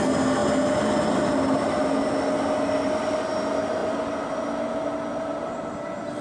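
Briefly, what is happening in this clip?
Electric multiple-unit train pulling away and accelerating, its traction motors whining in several tones that rise in pitch over a rumble of running noise.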